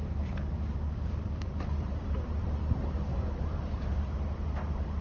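Steady low rumble of outdoor background noise, with a few faint, sharp knocks scattered through it.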